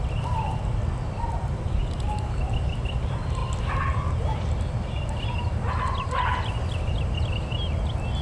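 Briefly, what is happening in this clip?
Birds calling: repeated short chirps run throughout.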